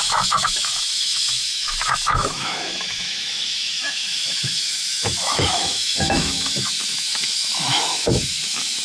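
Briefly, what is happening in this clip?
Scattered light clicks and knocks of metal parts being handled as a brake hose fitting is threaded into a Brembo four-piston brake caliper, over a steady high hiss.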